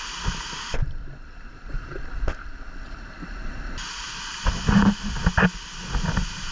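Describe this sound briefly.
Water splashing and sloshing in a waterfall plunge pool over the steady rush of the falls.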